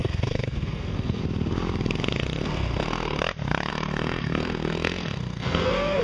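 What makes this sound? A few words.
dirt bike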